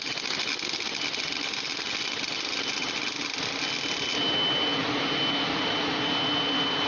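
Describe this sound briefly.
Automatic MIG welding machine's arc crackling steadily as the torch welds a nipple onto the pipe.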